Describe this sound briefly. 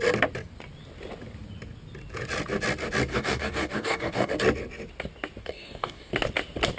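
Hand saw cutting through thin green wooden rods, the bed's cross-slats, as they are trimmed to length.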